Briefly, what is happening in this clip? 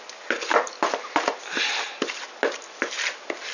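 A spatula knocking and scraping against a disposable aluminium foil pan and a mixing bowl as cake batter is spread and poured.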